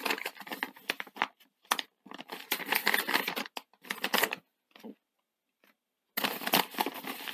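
Paper instruction sheets being opened and handled, rustling and crinkling in three bursts, with small clicks as a thin metal feeler gauge is laid down.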